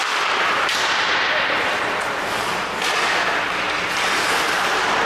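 Ice hockey game in play: a steady hiss of skates on ice and arena noise, with a few sharp knocks of sticks and puck.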